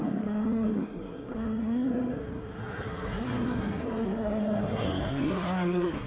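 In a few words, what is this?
dirt bike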